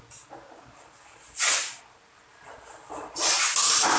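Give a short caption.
Irregular bursts of scraping and rustling from electrical wires being handled and pulled in a breaker panel, mixed with indistinct voice-like sounds.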